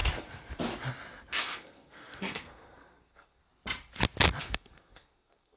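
Shuffling and rustling of someone moving through a cluttered room, then a quick run of sharp knocks about four seconds in.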